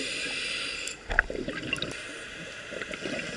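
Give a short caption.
Scuba diver breathing through a regulator underwater.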